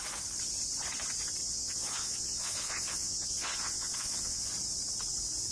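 Dense chorus of insects, a steady high-pitched shrill, with a few soft footsteps here and there.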